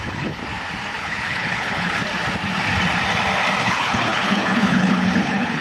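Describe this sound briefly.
Ride-on miniature railway train passing close by: its small locomotive running and its wheels rumbling on the track.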